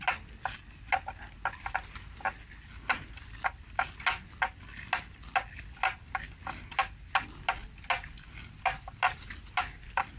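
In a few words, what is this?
water buffalo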